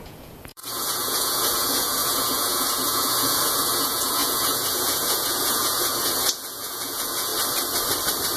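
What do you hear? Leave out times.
Shower water spraying in a steady hiss.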